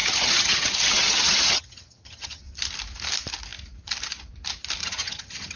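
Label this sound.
plastic bag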